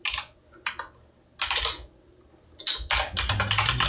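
Computer keyboard keystrokes: a few separate key presses, then a pause, then a quick run of keystrokes in the last second or so, typing a password at an SSH password prompt.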